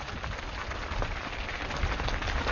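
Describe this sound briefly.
Mountain bike rolling over a rough track: tyres crunching and the bike rattling, with many small clicks and knocks over wind buffeting the camera microphone.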